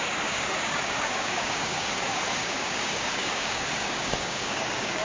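Steady rushing of a rocky mountain stream flowing below a footbridge. It cuts off abruptly about five seconds in.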